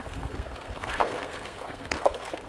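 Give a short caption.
Shallow stream running over stones.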